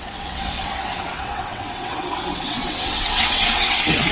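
Tyres hissing on a wet road as cars pass close by, over the low rumble of a fire truck's engine. The hiss swells and grows louder about halfway through.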